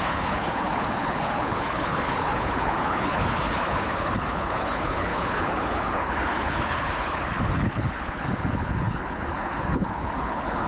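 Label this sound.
jet airliner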